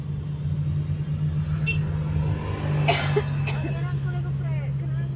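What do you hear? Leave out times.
Car engine and road noise heard inside the cabin of a moving car.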